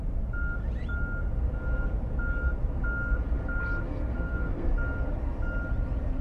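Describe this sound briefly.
Vehicle backup alarm beeping.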